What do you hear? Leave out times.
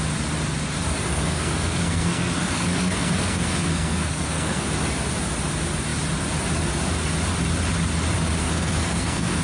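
Concept2 air rower's flywheel fan whooshing steadily under hard rowing, swelling in an even rhythm with each stroke, over a low hum.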